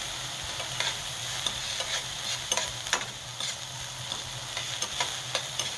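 Sliced mushrooms, diced onion and garlic sizzling in butter in a stainless steel frying pan, stirred with metal tongs that scrape and clack against the pan several times.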